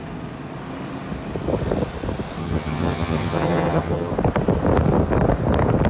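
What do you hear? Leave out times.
Motorcycle pulling away and accelerating, its engine getting steadily louder.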